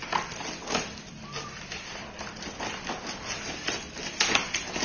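Scissors snipping through black plastic parcel wrapping, with irregular sharp snips and crinkling of the plastic.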